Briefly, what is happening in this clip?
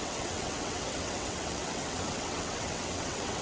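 Small waterfall cascading down stepped rock ledges in a mountain stream: a steady rushing of water.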